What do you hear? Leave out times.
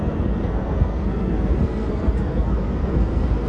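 Steady deep rumble of an off-road vehicle's engine running and blizzard wind, heard from inside the cab.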